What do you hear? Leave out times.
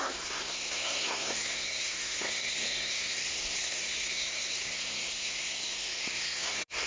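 Water spraying from a garden hose through a hose-end mixer-tap bottle onto a motorcycle, a steady hiss of spray splashing over the bodywork for the pre-wash rinse.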